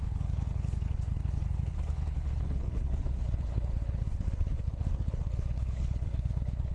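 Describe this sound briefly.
Motorcycle on the move, recorded from the bike: heavy wind rumble on the microphone over the engine, whose pitch climbs and drops as the rider works the throttle.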